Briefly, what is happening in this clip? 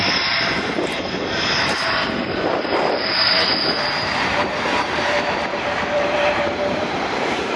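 Airbus A321neo's jet engines whining during its landing roll-out on the runway: a steady rush with a high, thin whine and a lower tone that slides slightly down as the airliner slows.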